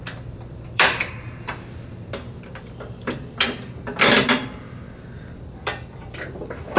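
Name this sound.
washer and pin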